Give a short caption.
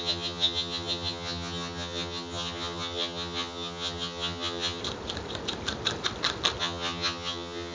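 A North American beaver chewing at the water's edge.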